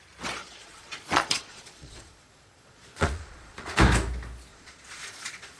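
A curtain being taken down from its rail: a handful of knocks and clacks from the hooks and rail, with the fabric rustling; the loudest knock comes about four seconds in.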